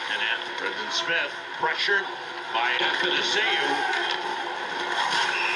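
Ice hockey game broadcast playing from a television: a steady din with snatches of indistinct voices.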